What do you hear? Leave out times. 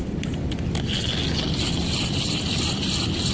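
Small spinning reel (Relix Cetus Attach 1000) being cranked to retrieve a lure after a cast.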